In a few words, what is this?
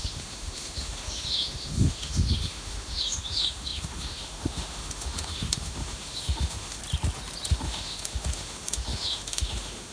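horse hooves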